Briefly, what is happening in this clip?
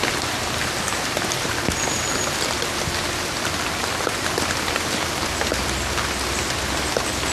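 Rain in a forest: a steady hiss with many scattered drop ticks.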